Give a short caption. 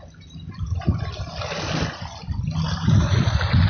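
Small waves washing and splashing against shore rocks.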